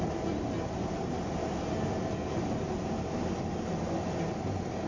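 Steady drone of a light aircraft's piston engine and propeller, heard inside the cabin in flight.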